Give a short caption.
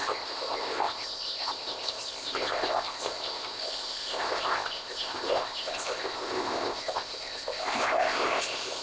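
Lakeside nature ambience: a steady high-pitched insect drone, with short calls scattered irregularly over it, a few of them louder and sharper.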